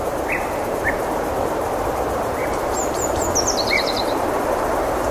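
Woodland ambience: a steady outdoor hiss, with a songbird singing one short phrase of high notes that slide downward into a quick run of repeated notes about three seconds in, and a few faint short chirps scattered through.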